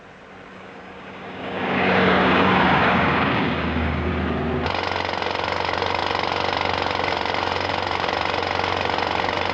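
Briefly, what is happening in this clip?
Pneumatic rock drills hammering in a fast, dense rattle, drilling blast holes in the rock.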